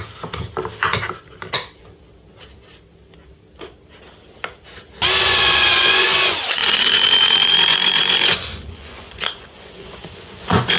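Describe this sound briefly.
Birch plywood blocks knocking and clattering as they are handled.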